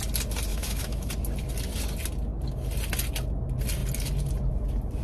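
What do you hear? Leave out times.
Close-miked chewing of a soft flour-tortilla burrito: irregular wet mouth clicks and smacks, with the foil wrapper crinkling now and then as it is handled, over a steady low hum.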